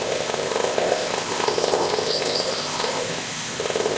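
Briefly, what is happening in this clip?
Chorus of common frogs at a spawning gathering in a pond: many soft, low purring croaks overlapping without a break.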